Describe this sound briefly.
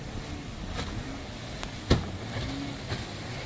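Motors of small fishing boats running as the boats head out to sea, over a steady wash of waves breaking on rocks.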